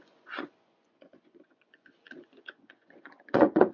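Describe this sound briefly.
Large plastic Razor Crest toy ship being lowered onto clear acrylic stand supports: a faint click.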